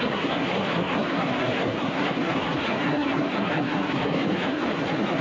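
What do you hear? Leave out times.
30×9 jaw-type stone crusher running, its flywheels turning, making a loud continuous rattling clatter over a steady hum.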